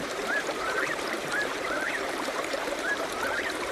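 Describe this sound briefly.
Flowing water from a stream, a steady rushing. Over it a bird calls.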